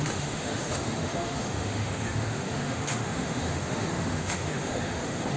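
Outdoor crowd ambience: a steady hum with faint distant voices, broken by a few sharp clicks, the loudest about two and a half seconds in.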